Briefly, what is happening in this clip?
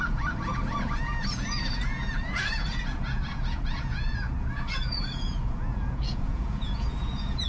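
A flock of laughing gulls calling.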